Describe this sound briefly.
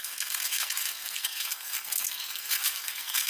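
Plastic packaging wrap crinkling and rustling as it is handled and pulled off a new electric scooter: a continuous run of irregular crackles and small clicks.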